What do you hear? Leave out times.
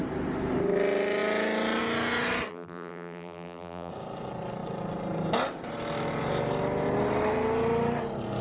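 A car engine accelerating hard through the gears, heard from inside a car.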